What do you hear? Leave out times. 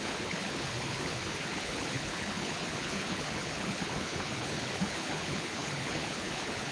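Steady rushing background hiss with a few faint clicks as a grease fitting is threaded back into a mini excavator's track tensioner by hand.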